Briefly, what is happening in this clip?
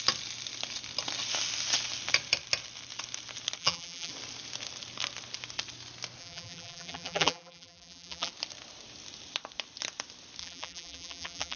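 Egg sizzling and crackling in a hot flat black iron griddle pan, with a metal fork scraping and clicking against the iron as it breaks up and pushes the egg around.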